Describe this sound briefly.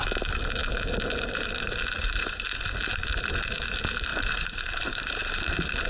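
Underwater sound picked up by a camera held below the surface.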